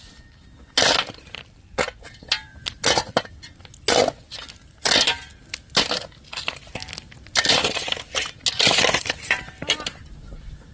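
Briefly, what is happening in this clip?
Metal shovel digging into dry, stony soil.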